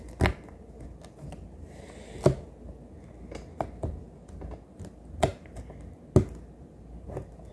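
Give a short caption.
Scattered sharp clicks and plastic taps of a small clear plastic diamond-painting piece being pushed and knocked against its little plastic stand.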